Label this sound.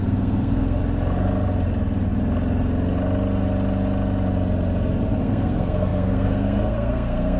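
ATV engine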